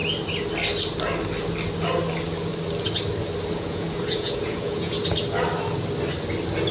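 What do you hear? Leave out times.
Birds chirping: short, high chirps scattered irregularly, over a steady low hum.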